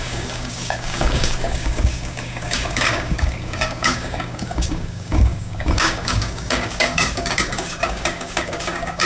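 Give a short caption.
Bernese Mountain Dog eating steak with gravy and kibble from a stainless steel bowl: sloppy chewing and lapping with frequent irregular clinks and knocks of food and tongue against the metal bowl.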